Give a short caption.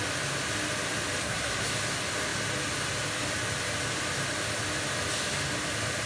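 RB4000 75 hp blower driving two slot air knives that blow water off a moving steel sheet: a loud, steady rush of air with a constant machine hum, unchanging throughout.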